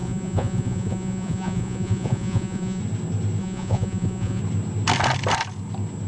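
Model railroad layout running: a steady low engine-like drone with a few faint clicks, broken about four and a half seconds in by a short, loud crackling burst.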